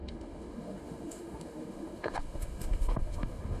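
Muffled underwater sound heard through a camera's waterproof housing: a low rumble with scattered sharp clicks and knocks, growing louder about halfway through.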